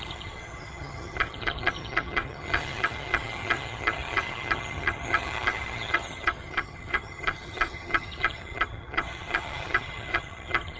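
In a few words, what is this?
mallet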